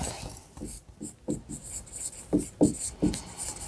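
Dry-erase marker writing on a whiteboard: a series of short, faint strokes as a word is written.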